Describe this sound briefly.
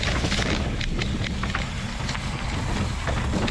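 Wind buffeting the microphone of an action camera on a mountain bike riding fast down a dirt trail: a steady loud rumble. Over it, knobby tyres crunch over dirt and rocks, and the bike clatters in quick, irregular rattles over the bumps.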